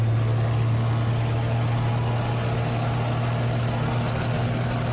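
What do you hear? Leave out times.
Helio Courier's Lycoming GO-480 geared six-cylinder engine and propeller running steadily, heard from inside the cockpit.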